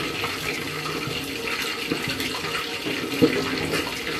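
Wooden cooking stick scraping and mashing stiff maize-meal ugali against the sides of an aluminium pot as it finishes cooking, with small knocks of the stick on the pot and a sharper knock about three and a half seconds in. A steady rushing hiss runs underneath.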